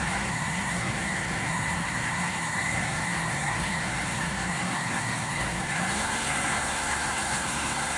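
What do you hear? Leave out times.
2005 Kubota BX23 sub-compact tractor's three-cylinder diesel engine running steadily as the tractor is driven.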